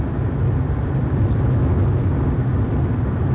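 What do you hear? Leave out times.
Car engine and road noise heard from inside the cabin while driving: a loud, steady low rumble.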